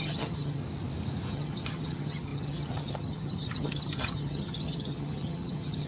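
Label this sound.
bird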